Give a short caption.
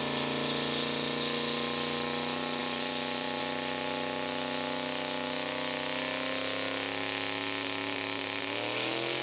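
Drag-racing vehicle's engine running steadily at low speed.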